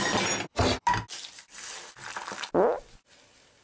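Frying pan banging and scraping against the metal grates of a gas hob in a series of short, rough bursts, with a quieter stretch near the end.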